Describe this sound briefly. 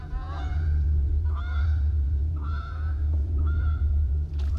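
Geese honking repeatedly, a string of short nasal calls over a steady low rumble.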